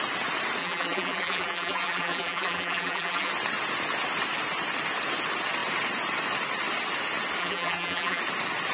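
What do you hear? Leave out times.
Small waterfall: thin streams of water falling over a rock ledge and splashing onto rock below, a steady, unbroken rush of water.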